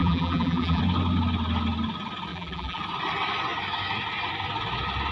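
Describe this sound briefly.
Heavy diesel engine running with a steady low hum.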